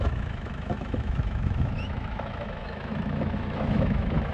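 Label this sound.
SUV engine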